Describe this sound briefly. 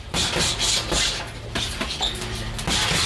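Hooks and elbows landing on a hanging heavy punching bag: a run of about seven sharp thuds at an uneven pace, some in quick pairs.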